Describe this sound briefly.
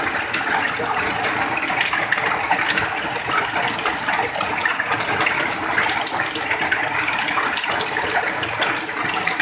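Rain falling steadily on a tin roof, with runoff pouring off the roof edge in a stream. An even hiss, sprinkled with scattered ticks of drops.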